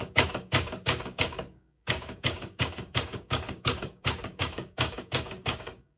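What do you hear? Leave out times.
A 1959 Smith Corona manual typewriter being typed in capitals.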